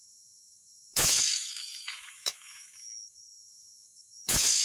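Two rifle shots at feral hogs, about three seconds apart, each followed by a fading echo, with a single sharp click between them.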